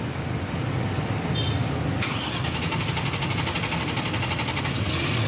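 Toyota Land Cruiser engine being cranked by its starter for about three seconds, beginning about two seconds in, with a fast even rhythm over a steady low hum.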